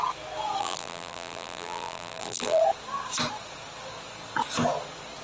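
Chef's knife cutting a peeled potato on a wooden cutting board: about four sharp, irregularly spaced knocks of the blade meeting the board, with light handling noises before them.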